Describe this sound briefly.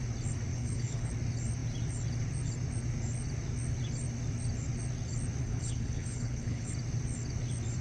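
Evening insect chorus.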